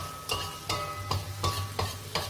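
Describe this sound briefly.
Pounded shallot, garlic and chilli paste frying in oil in a metal wok, with a steady sizzle.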